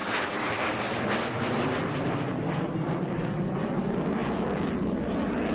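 Turkish Air Force F-16C fighter jet passing overhead in a hard turn, its engine noise loud and steady. It crackles at first, then deepens to a lower rumble about halfway through.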